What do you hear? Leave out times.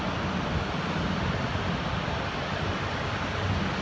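Airport apron noise: a steady rumble of aircraft engines and ground equipment.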